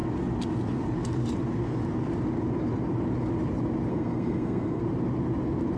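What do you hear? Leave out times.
Steady cabin noise of a Boeing 737 descending through cloud: engine and airflow rumble heard from inside the cabin.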